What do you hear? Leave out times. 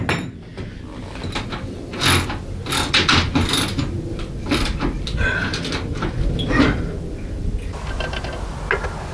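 A hand tool working the roof bolts of a box truck's aluminium roof from inside.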